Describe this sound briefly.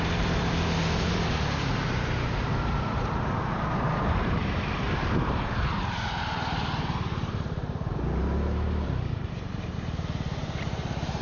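A vehicle's engine running while driving. Its pitch climbs and levels off several times as it speeds up and eases off.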